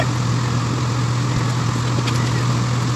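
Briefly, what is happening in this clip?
Steady low hum over a faint even background noise.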